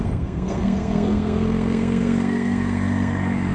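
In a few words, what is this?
jet engine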